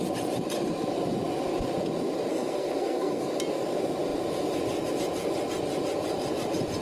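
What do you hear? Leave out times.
Steady metal-on-metal scraping of a hand tool, such as a file, worked over a forged steel piece held in tongs on the anvil.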